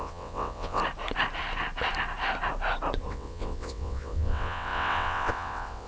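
Close-miked breathing and soft breathy mouth sounds with small clicks. About four and a half seconds in comes a longer, stronger breath with a low rumble on the microphone.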